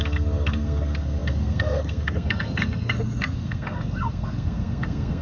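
Chickens' beaks pecking against a metal feed pan in a quick, irregular clatter of sharp clicks, with a few soft short clucks in the middle.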